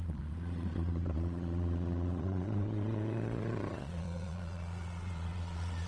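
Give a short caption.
VW-powered trike's air-cooled flat-four engine accelerating.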